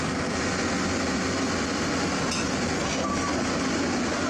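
Heavy diesel engines of a Doosan DX200LCA excavator and a self-loader truck running hard in a loud, steady drone, the truck labouring uphill under the weight of an excavator on its deck. A single sharp knock about halfway through.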